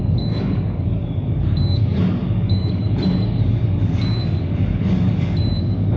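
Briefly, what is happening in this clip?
Touch control panel of a Haier vertical freezer beeping as its buttons are pressed: about a dozen short, high beeps at uneven intervals, over a low steady hum.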